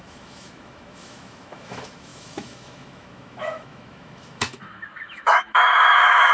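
Rooster crowing about five and a half seconds in: a short first note, then a long, loud held note. Before it, only faint room noise with a few small clicks.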